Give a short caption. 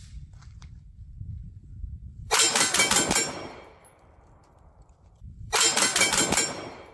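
Stoeger STR-9 9mm pistol fired rapidly at a steel gong: a quick string of about five shots with ringing after.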